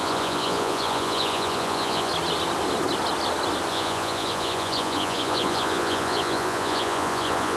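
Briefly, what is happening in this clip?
Outdoor ambience: small birds chirping and trilling in quick, continuous runs, over a steady low rumble that slowly grows louder.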